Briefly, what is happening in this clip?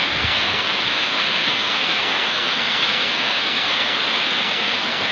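Water pouring in a wide sheet over a concrete weir and splashing into the pool below: a loud, steady rushing.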